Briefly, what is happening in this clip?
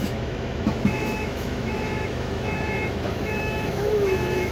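Door warning beeps on a Volvo B5LH hybrid double-decker bus.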